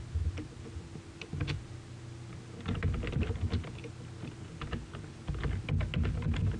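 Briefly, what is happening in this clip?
Typing on a computer keyboard: several quick runs of keystrokes separated by short pauses, over a faint steady hum.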